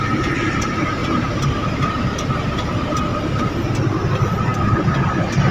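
Heavy truck's diesel engine heard from inside the cab, a steady low rumble at low revs, with a faint tick repeating a little more than once a second.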